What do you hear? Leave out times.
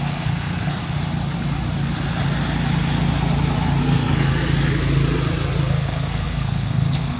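Motor vehicle engine noise.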